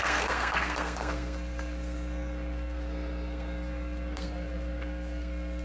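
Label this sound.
applause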